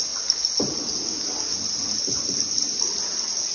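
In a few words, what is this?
paddle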